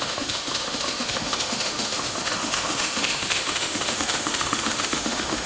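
Battery-powered Hexbug robot bugs scuttling across a hardwood floor: a steady, fast chatter of small plastic legs ticking on the boards.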